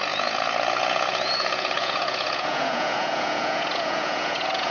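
Diesel engines of Belarus MTZ tractors running hard and steady under heavy load, straining against each other in a tractor tug-of-war.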